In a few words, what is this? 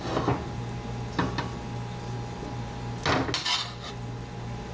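spoon and pan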